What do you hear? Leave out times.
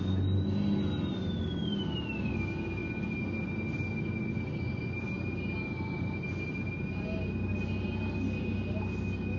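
Interior sound of a Bustech CDi double-decker bus: the engine runs with a steady high-pitched whine over its rumble.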